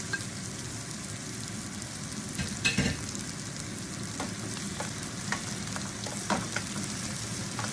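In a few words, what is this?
frying food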